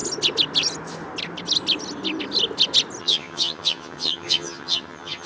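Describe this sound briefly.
Small birds chirping.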